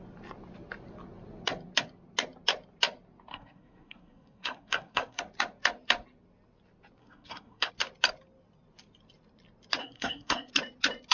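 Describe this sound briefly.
Scattered metal clicks and taps of screws and tools being handled on an aluminium masthead cap.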